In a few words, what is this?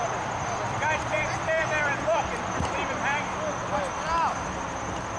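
voices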